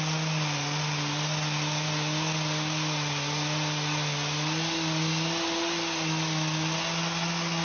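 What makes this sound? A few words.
orbital sander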